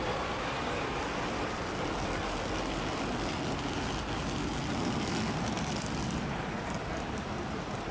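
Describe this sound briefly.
Street traffic noise.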